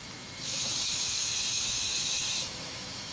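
Z-gauge model railway transfer table's drive running in spells: a high hiss that starts briefly just after the beginning, runs again for about two seconds, then stops.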